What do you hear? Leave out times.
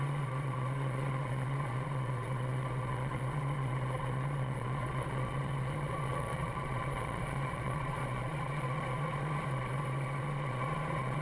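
Helicopter in flight: a loud, steady drone of rotor and engine with a strong low hum and fixed higher tones, unchanging throughout.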